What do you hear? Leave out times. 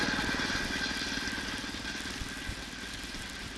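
Small engine of a railway track motor car (speeder) running steadily with a fast chatter as it travels along the rails.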